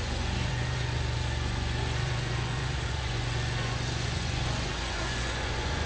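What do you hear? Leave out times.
The engine of a Hud-Son Oscar 336 band sawmill running steadily as the saw head travels along the log. The owner says the engine isn't running well, running rough.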